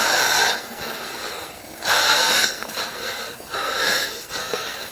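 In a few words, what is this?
breathing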